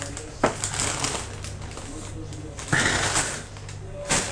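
Rustling and crinkling of a shopping bag being rummaged through, in short irregular bursts, with a sharper crackle about three and a half seconds in.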